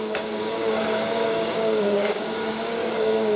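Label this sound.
vacuum cleaner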